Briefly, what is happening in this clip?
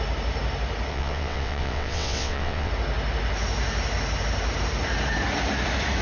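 A train passing on the line: a heavy low rumble with wheels clicking over rail joints and some wheel squeal.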